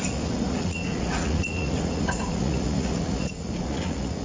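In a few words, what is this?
metal parts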